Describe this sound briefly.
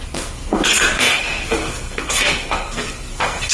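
Off-camera workshop handling sounds: a string of short knocks, clatters and scrapes.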